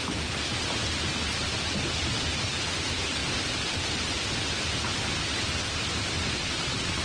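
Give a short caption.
Steady rain falling, an even hiss with no breaks.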